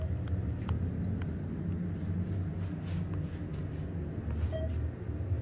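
ThyssenKrupp hydraulic elevator car in travel, heard inside the cab: a steady low rumble and hum, with a few faint clicks.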